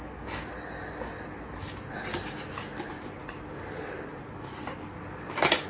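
Cardboard packaging and a clear plastic sleeve being handled: soft rustling and light taps, with one brief, louder crinkling rustle near the end.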